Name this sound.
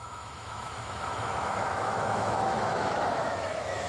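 train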